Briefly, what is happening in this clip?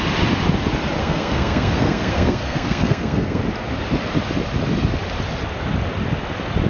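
Steady wind noise on the microphone over the rush of turbulent river water and surf at the water's edge.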